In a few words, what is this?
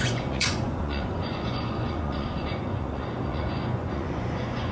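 rumble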